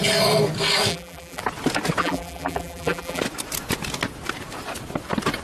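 A bicycle truing stand and wheel being handled and adjusted: about a second of scraping and rubbing, then a scattering of irregular sharp clicks and light taps.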